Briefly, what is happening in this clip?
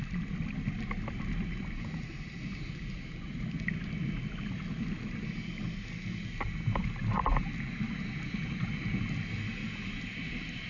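Muffled underwater sound picked up through a sealed camera housing.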